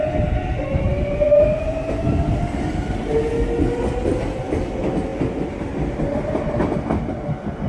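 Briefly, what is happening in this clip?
Yoro Railway electric train, car 7701, pulling away from the station: its traction motors give a whine that rises slowly in pitch as it gathers speed, over a running rumble.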